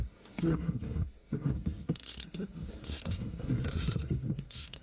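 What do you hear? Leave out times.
A hand wrench worked in an engine bay.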